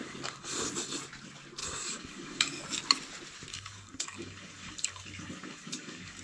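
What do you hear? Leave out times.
Eating noodle soup from a plate: scattered light clicks of a spoon against the plate and soft wet slurping.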